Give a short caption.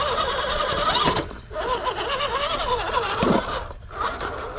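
Electric motor and gear drivetrain of an RC rock crawler whining as it climbs over rocks, its pitch rising and falling with the throttle.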